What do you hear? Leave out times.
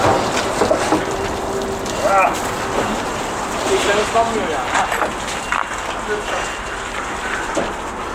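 Long-handled wash brush scrubbing soapy truck bodywork: a steady scrubbing hiss.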